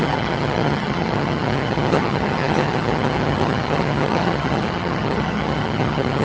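Cabin running noise of a JR 113-series electric train, heard from inside a Kuha 111 driving trailer car: a steady rattle and rush of the wheels on the rails, with a faint steady hum underneath.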